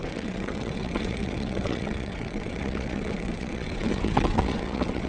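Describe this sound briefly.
Trek Fuel EX 5 full-suspension mountain bike rolling along a dirt trail: continuous tyre and drivetrain rattle with a steady hum.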